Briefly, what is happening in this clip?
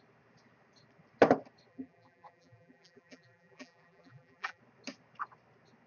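Small metal tools and watch parts clicking and tapping on a workbench: irregular sharp clicks, some in quick runs of several.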